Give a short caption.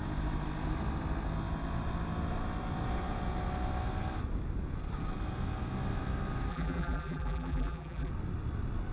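Yamaha RX135 two-stroke single-cylinder motorcycle engine running under way.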